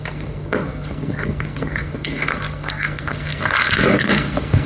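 A small plastic toy mouse clicking and rattling on a hardwood floor as a cat paws and bites at it: scattered clicks, then a louder crinkly scraping burst a little before four seconds in.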